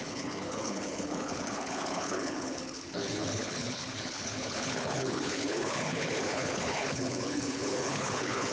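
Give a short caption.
Kitbuilt OO gauge white-metal 0-6-0 tank locomotive on a Tri-ang X04 motor chassis running round the track: a steady whirring motor, its pitch sliding up and down with speed.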